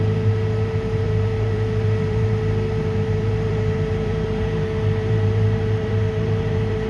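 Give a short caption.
Electric motor running on a variable frequency drive: a steady, even hum with a constant high whine over it. It is running on low drive voltage, apparently overloaded.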